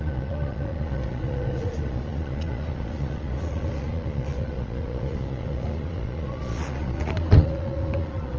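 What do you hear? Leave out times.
Steady low rumble of a vehicle, heard from inside the car.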